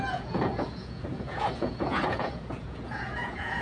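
A rooster crowing. The tail of one crow falls away in the first half second, and another long, held crow starts about three seconds in, with scattered knocks and rustles between them.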